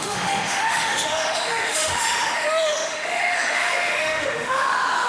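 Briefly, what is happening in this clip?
Basketball bouncing on a hardwood gym floor during live play, mixed with spectators' voices, all echoing in a large gymnasium.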